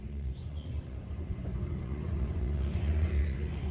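Street traffic with a steady low rumble, and a motorbike passing close, louder about three seconds in.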